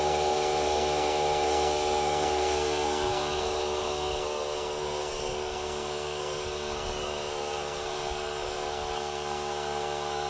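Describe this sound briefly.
Cordless tire inflators and a Ryobi 18V cordless air compressor running together, pumping tires up toward 45 PSI.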